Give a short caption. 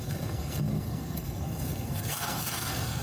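A metal spoon clinks against a stainless steel pot a few times.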